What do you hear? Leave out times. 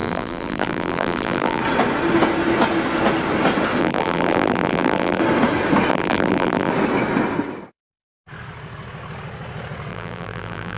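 A Class 14 diesel-hydraulic shunter runs past close by with a train of wagons, its wheels clicking over rail joints.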